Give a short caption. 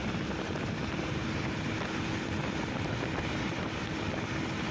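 Sonalika DI-50 RX tractor's diesel engine running steadily as the tractor drives along a road at travel speed.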